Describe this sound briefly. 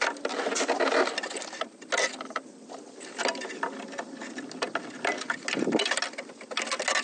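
Irregular small clicks, taps and knocks of tools and parts being handled during hand assembly work, with a few sharper knocks standing out.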